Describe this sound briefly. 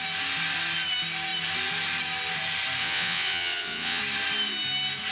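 An electric plunge router running steadily as it cuts around the wooden felloe of a buggy wheel, its whine wavering a little with the cut.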